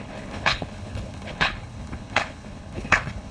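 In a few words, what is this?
blows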